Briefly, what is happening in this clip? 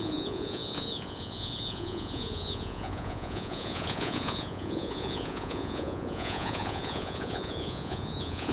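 Domestic pigeons cooing in low, repeated calls, with a small bird's high chirping repeating rapidly over them for most of the time.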